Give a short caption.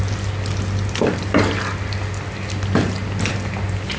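Wooden spatula stirring pieces of mutton liver in their own released juices in a nonstick frying pan: soft wet stirring with several light, scattered knocks of the spatula against the pan.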